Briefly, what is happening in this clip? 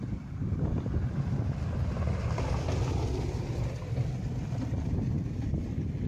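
Wind rumbling and buffeting on a phone's microphone.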